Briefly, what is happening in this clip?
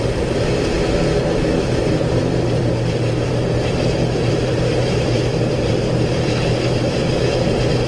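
An ATR 72-500's twin turboprop engines and propellers running at low power, heard from inside the cockpit as the airliner taxis: a steady drone made of several low tones.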